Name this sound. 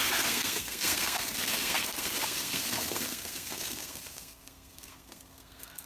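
packing peanuts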